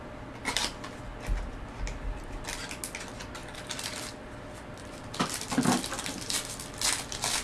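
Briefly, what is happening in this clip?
Foil trading-card pack wrapper being handled, torn open and crinkled in a series of short rustling bursts.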